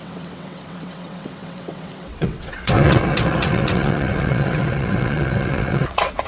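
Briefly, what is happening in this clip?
Kitchen prep sounds over a low room hum.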